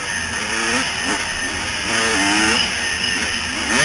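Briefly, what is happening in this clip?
2000 Yamaha YZ250 two-stroke dirt bike engine revving up and down over and over as the rider works the throttle and gears, over a constant rush of wind on the microphone.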